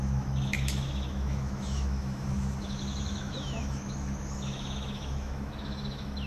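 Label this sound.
bird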